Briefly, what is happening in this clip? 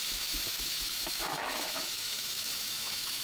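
Bacon-wrapped venison backstrap sizzling on the hot grates of a gas grill, a steady hiss.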